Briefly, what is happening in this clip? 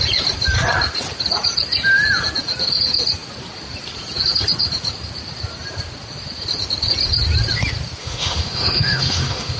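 Insects trilling in a steady, high, pulsing buzz.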